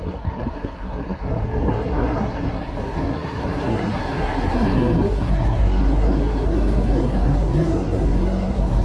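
Freight train passing close by: two Qube diesel-electric locomotives go past with the loudness rising to a peak about halfway, and a low steady engine drone sets in as they draw level. The tank-container wagons then roll past with steady wheel and rail rumble.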